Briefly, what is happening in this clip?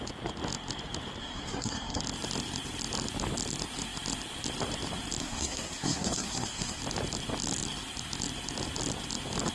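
Road bicycle at about 28 mph in a group ride: wind rushing over the bike-mounted camera's microphone and tyre noise on asphalt. Frequent sharp rattles and clicks come from the bike and its mount.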